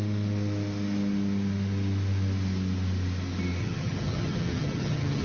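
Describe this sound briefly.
De Havilland Canada Twin Otter's Pratt & Whitney PT6A turboprop engines and propellers droning, heard from inside the cabin.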